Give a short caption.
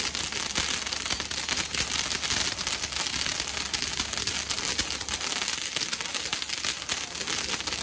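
Smoky bamboo fireworks, a bamboo-pole rig of crackers spraying sparks from many arms, crackling continuously as a dense, even stream of tiny pops with no pauses or single loud bangs.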